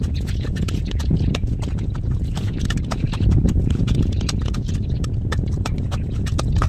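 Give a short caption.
Steel shovel digging into hard, stony soil: irregular sharp knocks and scrapes as the blade strikes ground that is as hard as rock.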